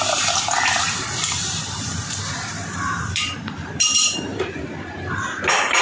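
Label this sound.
pouring liquid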